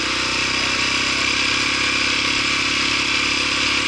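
Dual-sport motorcycle engine running at a steady pace while riding a sandy dirt track, with a steady rushing noise over it.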